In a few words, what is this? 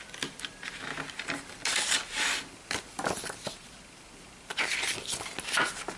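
CD case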